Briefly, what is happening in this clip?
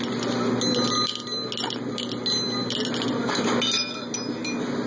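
Brass bells and metal chains of a hanging parrot toy jangling and clinking as an African grey parrot swings on it.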